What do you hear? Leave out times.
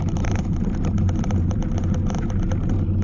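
Riding noise from a cyclocross bike on a snowy trail, picked up by a camera mounted on the bike: a loud steady rumble of tyres and wind on the microphone, with frequent small rattles and knocks as the bike goes over the rough ground.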